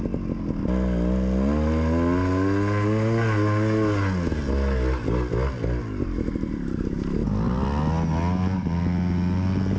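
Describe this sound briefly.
Single-cylinder two-stroke engine of a GasGas TXT 250 trials bike under way, its pitch rising and falling with the throttle.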